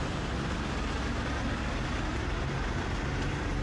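Steady low rumble of motor vehicle noise with an even hiss over it and no distinct events.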